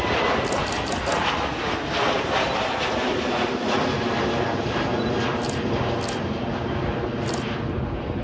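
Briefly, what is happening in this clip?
A Boeing 737-700's twin CFM56-7B jet engines at takeoff thrust as the airliner climbs out overhead.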